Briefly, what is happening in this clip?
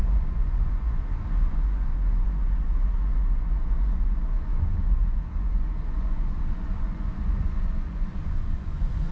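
Car driving at town speed, heard from inside the cabin: a steady low engine and tyre rumble, with other traffic passing now and then as brief swells of hiss.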